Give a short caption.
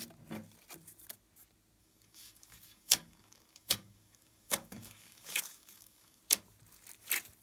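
Glossy slime being kneaded and squeezed by hand, with many sharp sticky pops and clicks as trapped air bursts and the slime pulls off the fingers.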